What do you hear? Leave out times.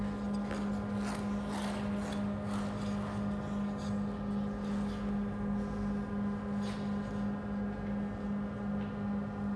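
A steady low hum with a slight regular throb, with the hiss and scrape of figure skate blades cutting the ice several times over it.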